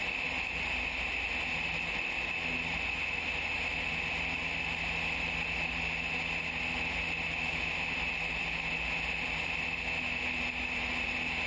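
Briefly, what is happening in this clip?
Van's RV-7 light aircraft's piston engine and propeller running steadily in cruise flight, a constant drone with no change in pitch, mixed with wind rush buffeting the camera mounted outside under the wing.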